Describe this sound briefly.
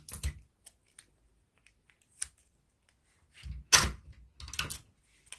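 Paper and sticky tape being handled and pressed down, making scattered short crinkles and taps.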